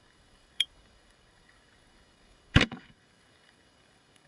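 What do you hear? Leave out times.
Sharp clicks and knocks picked up underwater over a faint steady hiss: a few single ones.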